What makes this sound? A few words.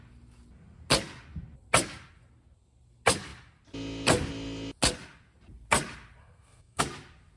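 nail gun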